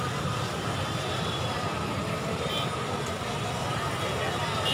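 Crowded street in steady, continuous din: many voices and motorbike engines mixed together. A few short, high horn beeps come through, two in quick succession near the end.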